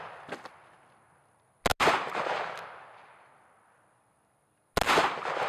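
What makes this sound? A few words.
revolver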